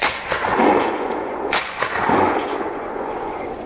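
Two shots from a 12-gauge Tristar Upland Setter over/under shotgun, about a second and a half apart, one from each barrel, each echoing away across open country. A lighter knock follows near the end.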